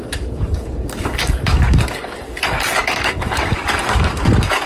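Hard plastic toy blaster being handled: a quick run of sharp clicks and rattles as its parts are moved and snapped into place, with a few dull thumps.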